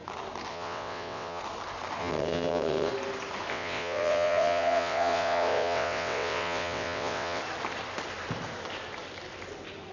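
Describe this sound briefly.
Audience applauding.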